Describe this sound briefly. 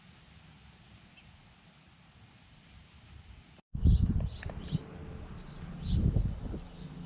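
Nestling birds begging inside a birdhouse, a continuous run of rapid high chirps.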